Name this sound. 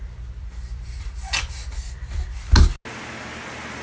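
footstool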